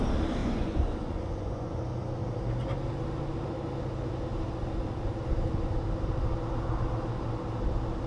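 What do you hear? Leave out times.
Tyre and wind rush picked up by a camera mounted on the outside of an electric Tesla Model S at highway speed, with a steady low drone underneath.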